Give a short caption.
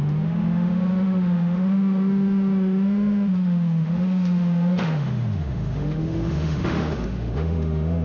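Saloon stock car engine heard from inside the cabin, its revs rising and falling in a repeating pattern.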